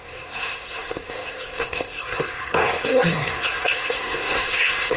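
Large kitchen knife cutting simmered buffalo hide on a thick wooden chopping board, with three sharp knocks of the blade on the board about a second apart.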